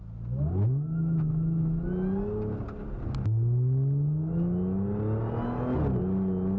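Audi's engine under hard acceleration, heard from inside the cabin. The revs climb sharply about half a second in, drop briefly at an upshift about three seconds in, climb steadily again, and drop at a second upshift near the end.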